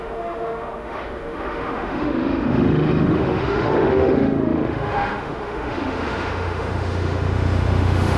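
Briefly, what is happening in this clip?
Kawasaki OH-1 scout helicopter flying past: a whine of several steady tones over rotor noise.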